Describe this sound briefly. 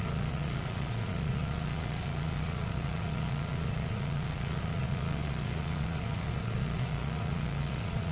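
Gasoline generator running at a steady drone.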